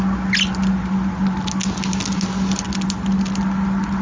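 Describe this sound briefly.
A parrot nibbling a water-rinsed spicy shrimp cracker held in its foot: many small, irregular clicks and crunches from its beak, over a steady low hum.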